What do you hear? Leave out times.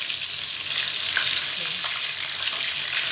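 Breaded chicken pieces sizzling steadily in hot oil in a frying pan.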